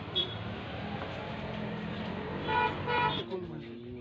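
Busy street noise with a vehicle horn sounding two short toots about three seconds in.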